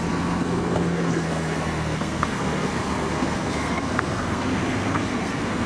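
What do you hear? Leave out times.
Miniature ride-on railway train running on its track.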